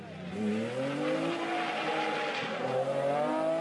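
BMW 3 Series Compact rally car's engine accelerating hard as it passes, revs climbing then holding high, with a short dip in revs about three seconds in at a gear change before it pulls again. A hiss of tyre noise rises with it.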